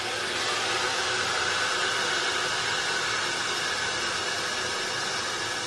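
Water rushing through a just-opened inlet ball valve into a two-stage whole-house filter's housings as the system fills: a steady hiss that starts abruptly a moment in.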